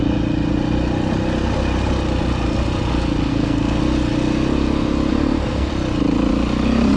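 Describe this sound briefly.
Dirt bike engine running steadily while being ridden along a trail.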